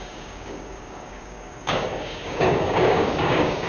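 Vertically sliding chalkboard panel being pushed up in its track: a sudden knock about two seconds in, then about a second of rumbling as the panel slides.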